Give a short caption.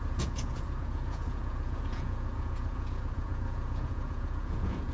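Engine of a karakat all-terrain vehicle running with a steady low drone.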